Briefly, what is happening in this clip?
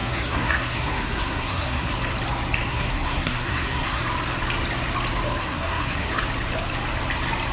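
Running water trickling and splashing steadily, over a low steady hum.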